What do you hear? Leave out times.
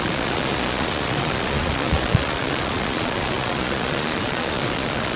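Steady, even hiss from a steaming, boiling geothermal hot-spring pool under wind.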